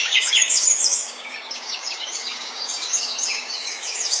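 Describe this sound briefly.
Birds chirping and singing in rapid trilled phrases, one phrase after another with short gaps between.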